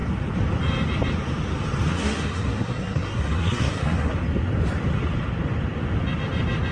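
Steady low rumble of a moving car's engine and tyres on the road, heard inside the cabin.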